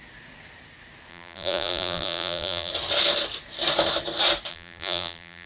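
Close handling noise: irregular scratchy rustling and small clicks for a few seconds, ending in one sharper click.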